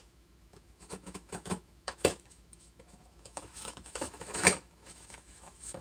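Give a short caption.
Cardboard shipping box being opened by hand: scattered scrapes, clicks and tearing as the packing tape is cut and the flaps are pulled open.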